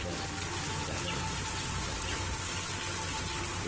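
Steady rain-like hiss from a recorded rain soundscape, over a low, steady hum.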